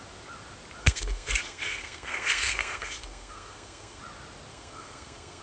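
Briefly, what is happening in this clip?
Handling noise close to the microphone.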